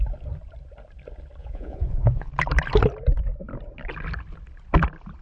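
Muffled underwater rumble and bubbling on an action camera held by a snorkeler. It turns to loud, irregular splashing and sloshing about two seconds in as the camera breaks the surface, with a couple of sharp splashes near the end.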